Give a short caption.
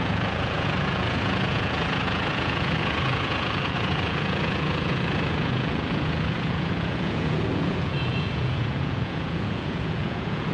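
Steady city traffic.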